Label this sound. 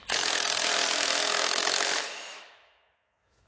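power tool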